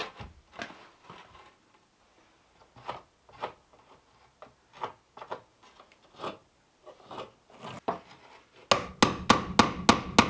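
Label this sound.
hammer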